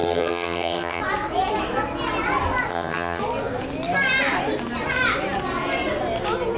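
Many young children's voices chattering and calling out over one another, mixed with adult talk, with a few high-pitched shouts around the middle.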